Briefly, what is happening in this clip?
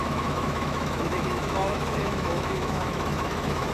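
Swaraj 744 XT tractor's three-cylinder diesel engine idling steadily.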